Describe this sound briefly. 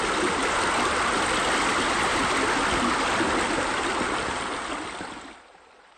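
Loud, steady rushing and splashing of water from pool bubblers.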